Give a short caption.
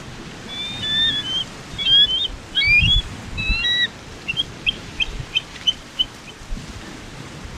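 Birds calling in short, high chirping notes, repeated irregularly.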